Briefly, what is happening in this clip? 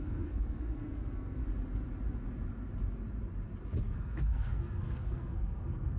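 Car driving along a road, heard from inside the cabin: a steady low rumble of tyres and engine, with a few faint clicks.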